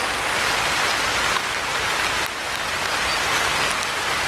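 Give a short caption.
A steady, even hiss with no buzzing and no distinct events.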